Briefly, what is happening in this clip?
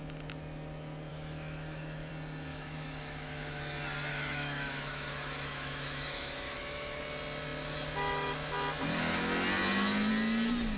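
Rover 45's 1.6 K-series four-cylinder engine heard from inside the car, accelerating hard through the gears.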